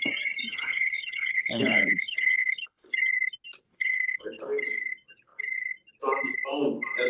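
Audio feedback ringing through a video-call link: a high whistle, steady at first, then pulsing on and off about once every three-quarters of a second from about two seconds in, with faint voices under it.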